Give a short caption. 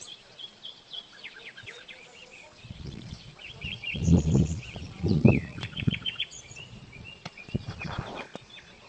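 Small birds chirping and calling over and over in riverside scrub.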